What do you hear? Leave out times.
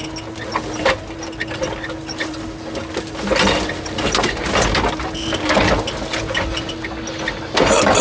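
Timber truck's hydraulic crane working logs with the grapple: a steady low hum from the hydraulics under separate knocks and clatters of logs.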